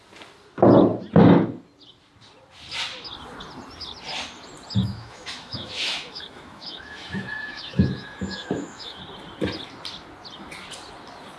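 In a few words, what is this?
water, cutting board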